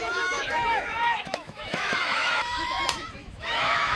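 Softball spectators and players shouting and cheering over one another, with a single sharp crack about three seconds in.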